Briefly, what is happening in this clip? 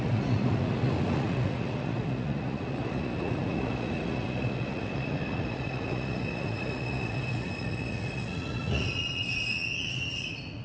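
R142 subway train pulling into the station and slowing to a stop: a steady rumble of wheels on rail that swells as the cars come alongside.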